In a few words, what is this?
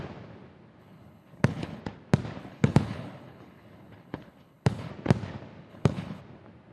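fireworks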